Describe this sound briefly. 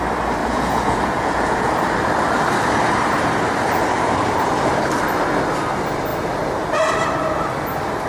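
A train running past.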